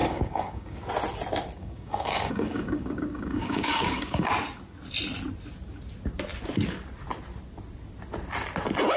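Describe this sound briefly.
Close-up handling sounds of slime-making: a small zippered pouch opened and emptied, sequins and glitter dropped into a tray, and thick slime lifted over them. Irregular rustles, taps and clicks come one after another with short pauses between.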